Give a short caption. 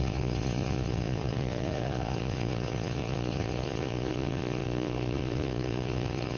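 An old minibike's small engine running steadily while the bike is ridden at a modest, even speed.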